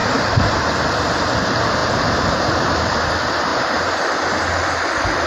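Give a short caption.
Shallow, fast river running over a stony bed, a steady rushing of water over riffles.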